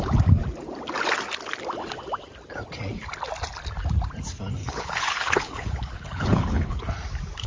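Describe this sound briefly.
Wading through shallow river water beside a plastic sit-in kayak: irregular splashing and sloshing of feet and water against the hull, with occasional low bumps.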